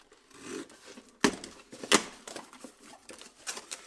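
Cardboard parcel being opened: a utility knife slitting the packing tape and the box flaps pulled open, with rustling and scraping and two sharp cracks about a second and a half and two seconds in.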